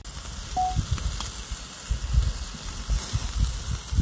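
Lamb rump steaks sizzling on the grate of a charcoal kettle grill over hot coals: a steady hiss with faint crackles, and an irregular low rumble from about two seconds in.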